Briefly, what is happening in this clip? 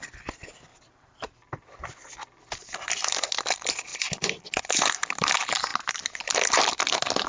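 A Prizm baseball card pack being torn open. Sparse light clicks and taps of cards being handled.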